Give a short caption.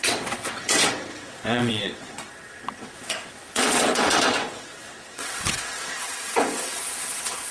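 Handling clatter: a utensil knocking and scraping in a glass bowl.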